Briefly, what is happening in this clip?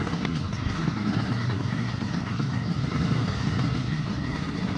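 Dirt bike engine running along a rough trail, its revs rising and falling with the throttle.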